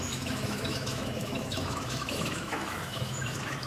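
Liquid poured from a metal pot through a plastic funnel into a plastic bottle, a steady trickle as the bottle fills.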